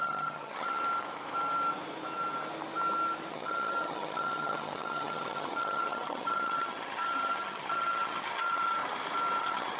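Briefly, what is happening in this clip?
Backup alarm of a diesel dump truck beeping steadily at one pitch while the truck reverses, with its engine running underneath.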